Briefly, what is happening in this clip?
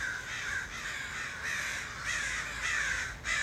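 A flock of American crows cawing over and over, squabbling.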